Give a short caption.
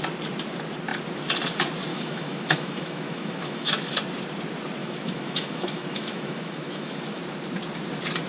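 Light, scattered plastic clicks and taps as small trim clips and parts are worked loose around the inside door handle of a 1996 C4 Corvette's door panel.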